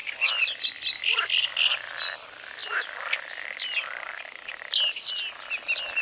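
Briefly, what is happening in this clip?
Bearded reedlings calling: many short, sharp 'ping' calls repeated in quick succession by several birds, over a steady background chorus.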